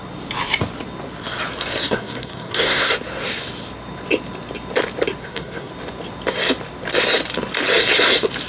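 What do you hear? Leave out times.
Close-up mouth sounds of a person biting into and chewing cheesy Chicago-style pizza.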